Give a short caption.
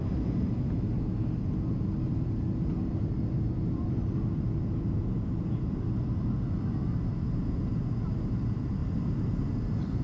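Boeing 767-300ER cabin noise on descent: a steady drone of engines and airflow heard at a window seat over the wing.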